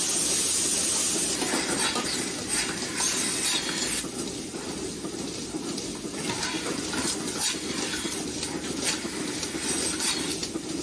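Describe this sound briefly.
Milking parlour machinery running.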